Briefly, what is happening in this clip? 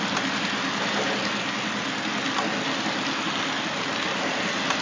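Lionel O-gauge Scale Polar Express Berkshire model steam locomotive running with its passenger cars.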